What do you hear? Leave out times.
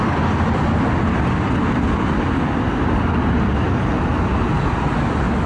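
City street traffic: cars passing with a steady wash of tyre and engine noise.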